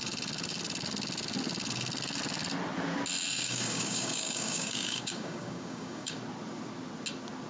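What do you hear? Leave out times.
Devon Tread 1 watch's motor-driven time belts running.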